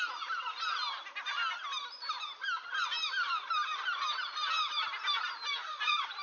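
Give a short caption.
A large flock of seagulls calling and shrieking, many cries overlapping at once without a break.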